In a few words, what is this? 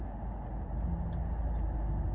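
car interior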